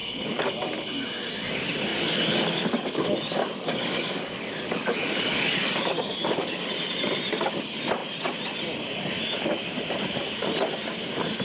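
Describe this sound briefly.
Electric R/C monster trucks racing over a dirt track with jumps. Their motors whine, rising and falling with the throttle, and repeated knocks and clatter come as the trucks hit the ramps and land.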